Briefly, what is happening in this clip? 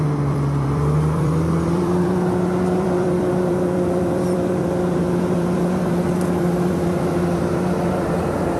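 Komatsu D68ESS crawler dozer's diesel engine running hard as the blade pushes earth and brush.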